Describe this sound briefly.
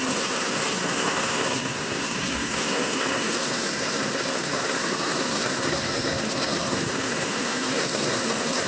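Wood chipper running under load as it chews through logs: a dense, steady grinding and blowing noise over its engine drone. The engine note sags and climbs back several times as logs are pulled into the feed rollers.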